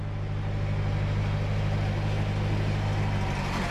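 The cable car's drive engine runs loud and steady with a low hum, hauling the open cage gondola in along its cable. The engine note changes and eases near the end.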